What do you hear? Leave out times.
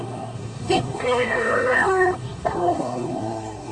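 A small dog 'talking': a string of drawn-out, howling moans, each sliding up and down in pitch, about half a dozen calls one after another.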